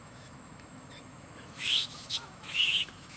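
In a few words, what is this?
monkey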